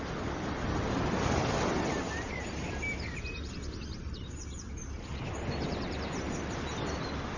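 Steady outdoor background noise, a rushing hiss, with short high bird chirps and quick trills over it for most of the stretch.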